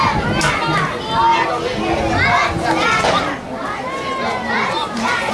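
Several children's and adults' voices shouting and calling out at once, in overlapping high-pitched calls with no pause.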